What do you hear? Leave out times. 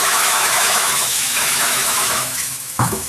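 Kitchen tap running as rice is rinsed under it.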